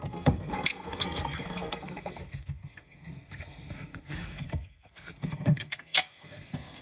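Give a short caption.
Irregular metal clicks, knocks and scraping from hand tools working a compression angle stop off a copper supply pipe.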